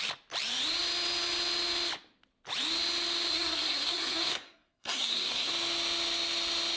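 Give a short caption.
A DeWalt power drill driving a bit into oak for pilot holes.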